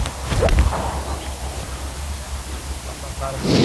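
A six iron striking a golf ball: one sharp, crisp click about two-thirds of a second in, over faint outdoor background.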